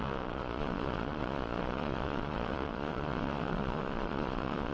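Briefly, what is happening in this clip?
Race car's engine running at steady high revs at racing speed, heard from inside the cabin with heavy wind and road noise.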